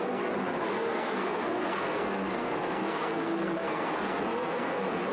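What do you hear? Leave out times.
Several 1970s Formula One engines revving on the starting grid, their throttles blipped over and over so that many pitches rise and fall at once in a dense, unbroken din.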